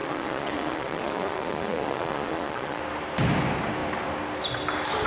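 Table tennis rally: the ball clicking sharply and irregularly off the bats and the table, with one heavy low thump about three and a half seconds in, over a steady hum of background noise.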